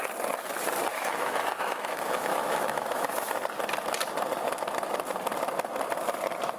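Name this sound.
skateboard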